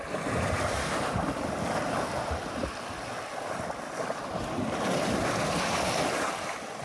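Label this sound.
water splashing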